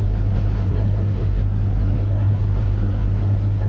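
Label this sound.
machine hum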